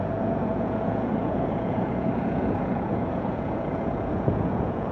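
Road traffic: cars driving past, over a steady low engine hum.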